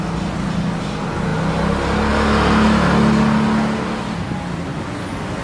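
Epson L300 inkjet printer printing a page: its print-head carriage and paper-feed motors run with a steady mechanical hum that swells loudest about two and a half seconds in.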